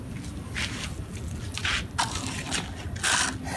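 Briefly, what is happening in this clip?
Hands scraping and scooping dry sand on sandy ground, in a series of short, irregular scrapes.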